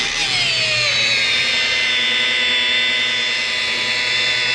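DeWalt rotary polisher's electric motor whining as it spins a polishing pad against car paint. The pitch sinks over the first second or so as the pad loads onto the panel, then holds steady.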